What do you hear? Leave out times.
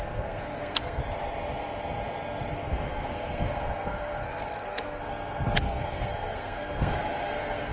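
Wind buffeting the microphone in gusts, over a steady distant engine hum, with a few sharp clicks.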